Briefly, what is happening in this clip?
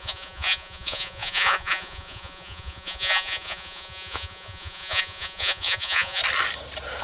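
Metal spoon and pestle working in a clay mortar of pounded wet chili paste.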